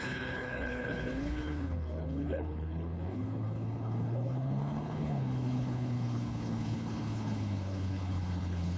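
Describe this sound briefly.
Stand-up jet ski's two-stroke engine revving up and down as the rider pulls away from a deep-water start and rides off.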